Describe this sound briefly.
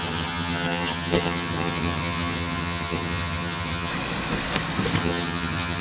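Hands working plastic fuel-line quick-connectors on a car's in-tank fuel pump module: scattered small clicks and handling noises over a steady background hum.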